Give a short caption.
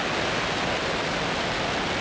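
Steady rushing hiss of wind and rotor wash on the GoPro microphone of a DJI Phantom 2 quadcopter in flight.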